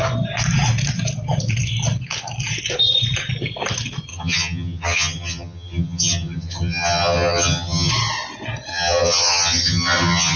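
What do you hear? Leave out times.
A person chewing a crispy fried vegetable vada (garelu) dipped in peanut chutney, with irregular soft crunches and wet mouth clicks.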